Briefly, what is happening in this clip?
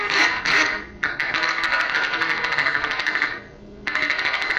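Homemade single-reed duck call, turned from oak hobby wood, being blown.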